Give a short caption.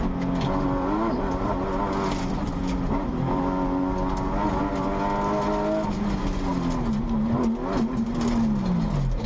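Porsche 996 GT3's flat-six engine at full effort on a rally stage, heard from inside the cabin: the revs climb hard through the gears and drop away repeatedly as the driver lifts and brakes for corners.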